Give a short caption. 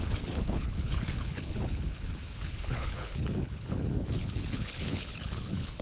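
Mountain bike riding fast down a rough, loose trail: wind buffeting the action-camera microphone, tyres rumbling over the ground, and the bike rattling and knocking over bumps and drops.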